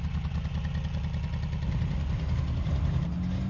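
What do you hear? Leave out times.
Hot rod and muscle car engines idling loudly.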